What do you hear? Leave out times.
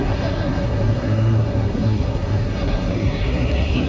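Steady low rumble of wind and street traffic on a bicycle-mounted camera's microphone.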